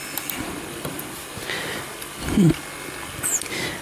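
Mostly quiet room, with a few faint clicks and one short, low voice-like sound about two and a half seconds in.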